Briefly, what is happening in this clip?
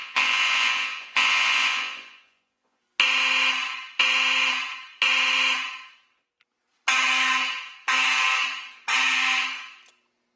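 Simplex fire alarm horns (2901-9838 and 2901-9845) sounding a loud evacuation signal in the temporal-three pattern.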